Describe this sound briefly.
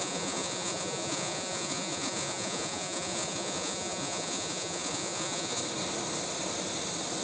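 Eurocopter EC-145 (MBB BK117C-2) helicopter running steadily on the ground, its twin turboshaft engines giving a constant high whine over a broad rushing noise.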